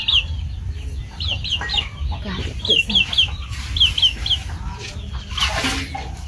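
Chickens chirping in short runs of three to five quick, high peeps, several times over, with a brief rustle near the end.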